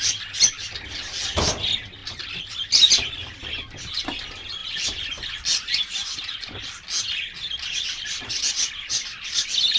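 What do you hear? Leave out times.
Budgerigars chattering and chirping continuously, with a few sharp knocks scattered through.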